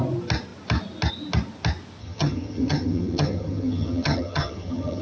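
Computer mouse button clicking about a dozen times at an uneven pace, sharp separate clicks, as handwriting is drawn stroke by stroke on an online whiteboard.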